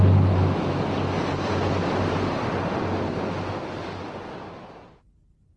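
Sea surf washing in a steady rush of noise that fades away and drops to silence about five seconds in.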